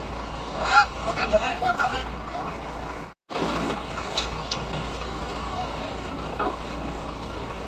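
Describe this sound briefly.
Crane truck's engine running steadily.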